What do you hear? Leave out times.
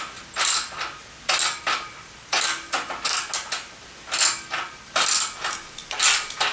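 Ratchet wrench clicking in quick runs of short strokes as bolts are turned on a steel dumbbell rack frame.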